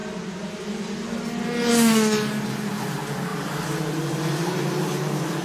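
Several Rotax 125cc two-stroke kart engines racing at high revs. One kart passes close by about one and a half seconds in, and its pitch drops as it goes past.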